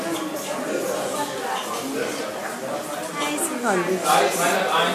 Waldgeist, Eiserne Hand, Wiesbaden
Ausruhen + speisen nach der Pilze-Suche